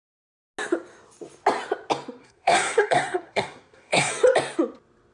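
A young woman coughing hard in repeated fits, choking on food mid-bite. The coughs begin about half a second in and come in quick clusters of sharp bursts until about four and a half seconds in.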